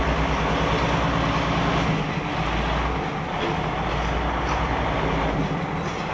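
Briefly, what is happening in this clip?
Diesel railcar of the Maeklong line running along the track, heard from inside the carriage through an open window: a steady low engine drone that swells louder and eases off several times, with scattered clicks from the wheels on the rails.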